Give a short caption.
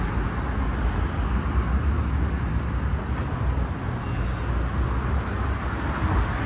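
Road traffic.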